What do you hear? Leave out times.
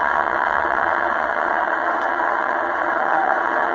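Red Arrows' BAE Hawk jets flying over in formation.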